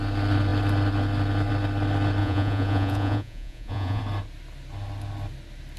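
Toyota Corolla factory radio head unit on the AM band, buzzing steadily through its speakers while being tuned between stations. The buzz cuts off suddenly about three seconds in, then comes back in two short bursts as the tuning steps on.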